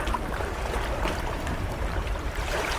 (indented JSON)
{
  "title": "Triq Għajn Tuta, Il-Mellieħa, Malta - water off the trail",
  "date": "2020-09-24 13:22:00",
  "description": "water splashing in the small, rocky dock. it's a hidden dock, some kind of small ship facility hidden in the rock cliff. seemed abandoned. a concrete platform, 3 or four buildings, sort of warehouse type, in complete ruin. place covered in various trash. substantial amount of trash also in the water. every splash moves about a bed of plastic in all forms and shapes. (roland r-07)",
  "latitude": "35.98",
  "longitude": "14.33",
  "altitude": "5",
  "timezone": "Europe/Malta"
}